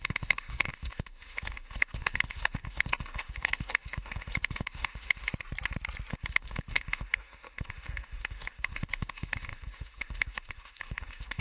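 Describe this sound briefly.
Downhill mountain bike at speed over a rocky, rooty trail, heard from a helmet camera: a dense, unbroken rattle and rumble of the bike and tyres.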